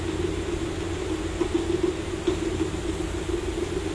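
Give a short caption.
Steady drone of workshop machinery running.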